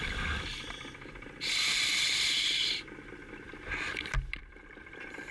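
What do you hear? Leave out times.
Scuba diver breathing through a regulator underwater.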